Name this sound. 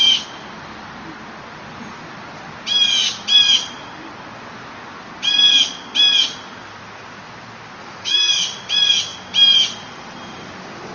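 animal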